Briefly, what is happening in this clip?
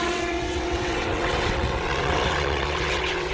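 SAB Goblin 500 electric radio-control helicopter in flight.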